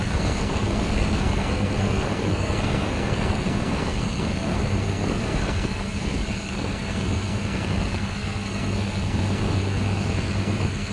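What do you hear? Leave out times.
Multirotor drone's motors and propellers picked up by its own onboard camera: a steady, loud hum with a strong low buzz over a rushing noise.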